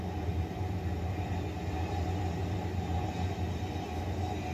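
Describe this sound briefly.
Starship SN15's Raptor rocket engines during the landing burn and touchdown.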